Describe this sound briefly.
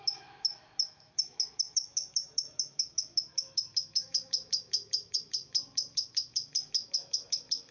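Fischer's lovebird singing its long 'ngekek' chatter.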